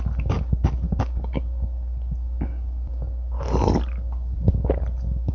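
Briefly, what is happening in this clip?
A person chewing a mouthful of spicy stir-fried noodles (Meat Spaghetti Buldak Bokkeum-myeon).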